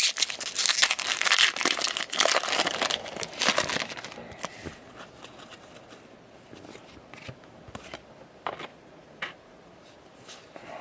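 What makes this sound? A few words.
card pack wrapper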